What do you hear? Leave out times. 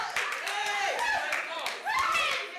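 A group of women clapping, with excited raised voices over the claps.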